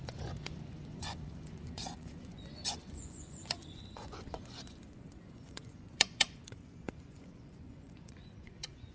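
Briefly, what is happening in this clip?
Metal ladle and skimmer clinking against a large steel cooking pot of thick grated-carrot mixture, along with glass jars clinking, in scattered sharp clinks.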